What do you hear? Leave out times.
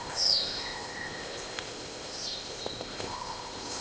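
Small birds chirping and twittering over a steady outdoor background hiss.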